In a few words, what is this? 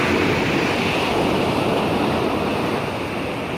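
ocean waves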